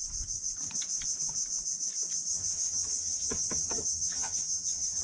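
Dense, steady chorus of chirping insects, high-pitched and pulsing rapidly, with a few faint clicks underneath.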